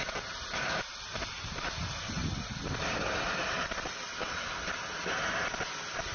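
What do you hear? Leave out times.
Three-cylinder Bulleid West Country class steam locomotive working slowly.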